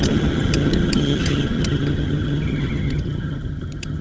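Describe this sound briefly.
Airflow buffeting an action camera's microphone during a tandem paraglider flight: a loud, steady, low rumbling rush with an uneven flutter.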